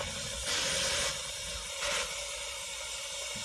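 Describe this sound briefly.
15-inch gauge Pacific steam locomotive Green Goddess standing in steam, hissing steadily.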